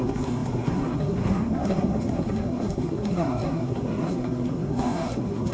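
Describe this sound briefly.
Inside a Hino RK8 bus creeping around a terminal: a steady drone from its diesel engine and cabin.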